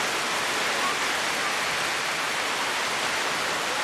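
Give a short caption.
Rain falling steadily, an even hiss with no single drops or changes standing out.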